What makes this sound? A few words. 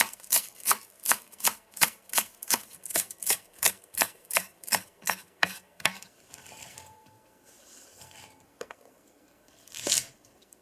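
knife chopping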